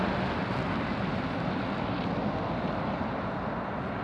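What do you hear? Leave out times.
Heavy lorries and cars passing close on a roundabout approach.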